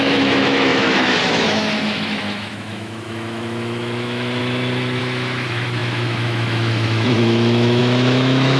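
Big Kawasaki motorcycle engine running hard on a race track. The engine note drops about one and a half seconds in and climbs again in the last few seconds, where it is loudest.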